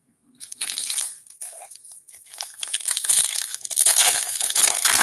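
A 2024 Topps Series 1 baseball card pack's wrapper being torn open and crinkled by hand: a crackling rustle that starts about half a second in, eases off briefly, then grows louder through the second half.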